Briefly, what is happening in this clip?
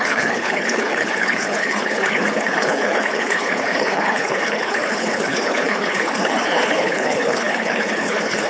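Steady rushing of flowing water: an even hiss that holds with no distinct events.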